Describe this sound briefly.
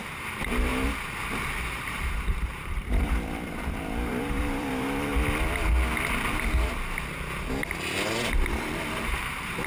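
KTM dirt bike engine revving hard and dropping back again and again as it accelerates and shifts through the gears, with bursts of low rumble mixed in.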